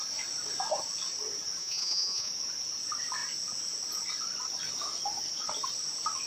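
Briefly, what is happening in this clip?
Steady high-pitched chorus of rainforest insects.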